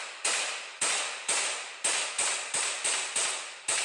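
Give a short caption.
About two dozen shots fired in quick succession from a KJ Works Colt Hi-Capa gas blowback pistol, each with an echoing ring-out.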